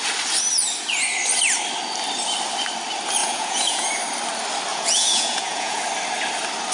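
Forest ambience: a steady drone with several short, high, falling calls, two close together between a half and one and a half seconds in, then single ones around three and a half and five and a half seconds in.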